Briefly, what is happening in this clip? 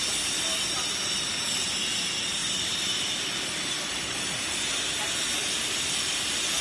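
HY-1300ZST paper slitter running steadily, slitting kraft paper and rewinding it into narrow rolls: a continuous, even mechanical noise from the rollers and moving paper web.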